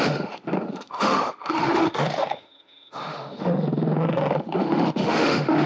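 Lion roaring and growling in a run of loud bursts, with a short break about two and a half seconds in.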